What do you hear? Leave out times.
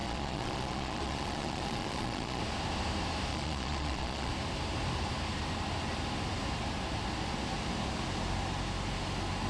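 Cessna 172's piston engine and propeller running steadily in flight, a constant loud drone whose low note shifts slightly a few times.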